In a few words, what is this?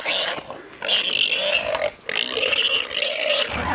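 warthog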